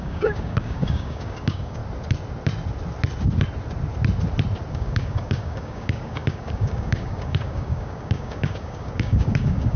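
Small soccer ball being kicked over and over with cleats: sharp, short thuds of boot on ball, and of ball against a concrete wall, coming unevenly about two a second.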